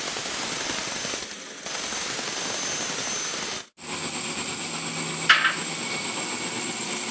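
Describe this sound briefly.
Woodworking machinery running, a dense, hissy machine noise from a cutting machine working a board.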